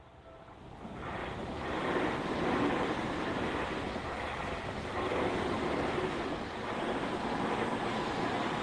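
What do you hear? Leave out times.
Electric commuter train passing over a Japanese level crossing.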